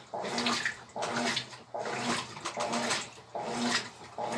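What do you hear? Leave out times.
Colormaq LCA11 Black top-loading washing machine agitating a load of towels and cloths in water.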